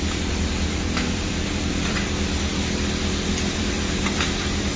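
Freshly added button mushrooms frying in oil and masala in an aluminium kadai: a steady soft sizzle with a few faint crackles.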